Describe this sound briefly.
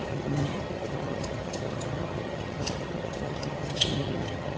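Screwdriver and hands working a plastic beam-detector receiver onto a pole bracket: scattered light clicks and taps.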